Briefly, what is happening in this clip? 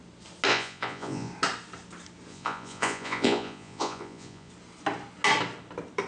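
Knocks and clunks of workshop power tools and gear being moved and set down, with the sliding miter saw among them: about half a dozen sharp hits.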